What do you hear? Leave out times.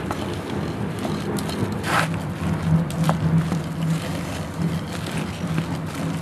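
Wooden spatula mashing and stirring soft boiled tapioca in an aluminium pot: a steady wet squelching and scraping, with a few short knocks of the spatula against the pot.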